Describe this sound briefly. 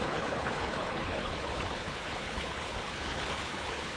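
Creek water running steadily through an open channel between shelves of ice, as an even rushing.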